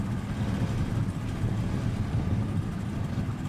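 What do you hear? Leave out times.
Boat engine running steadily.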